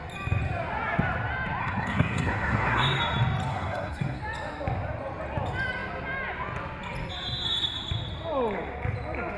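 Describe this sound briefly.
Basketball being dribbled on a hardwood gym floor, with sneakers squeaking and the indistinct voices of players calling out, echoing in a large gym.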